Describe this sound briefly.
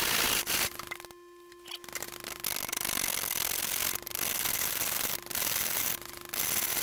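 Bowl gouge roughing a large off-centre green-wood blank on a wood lathe: a loud, rapid rattle of the tool hitting the out-of-round, wobbling surface in long passes. The passes are broken by several short pauses where the lathe motor's steady hum shows through.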